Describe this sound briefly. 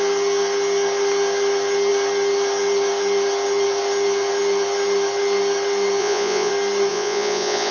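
KitchenAid stand mixer running, beating a creamed butter mixture.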